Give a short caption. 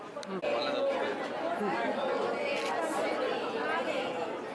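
Several people talking at once in overlapping chatter.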